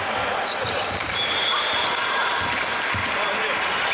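A basketball bouncing several times on a hardwood gym floor, with voices in the background.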